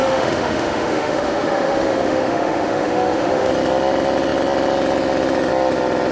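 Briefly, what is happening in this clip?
Shingu SP4800 two-stroke chainsaw engine running steadily after a piston, piston ring and cylinder replacement. Its speed wavers up and down a little several times.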